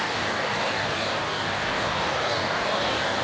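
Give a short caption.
Swat River in high flood, its muddy water rushing past the bank in a steady, dense roar of moving water.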